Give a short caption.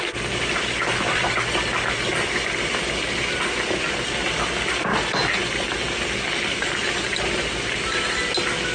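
Meat sizzling in a pot on the stove, a steady hiss.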